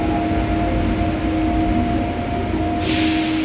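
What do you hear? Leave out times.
Subway car interior running noise from a PMSM-driven Seoul Line 5 train: wheels on rail under a steady motor hum, with the traction inverter's whine rising in pitch as the train picks up speed.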